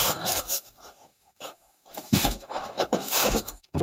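N scale model railway track being pried up and pulled off the layout board by hand: short scratchy scraping and rustling in two bursts, with a few small clicks near the end.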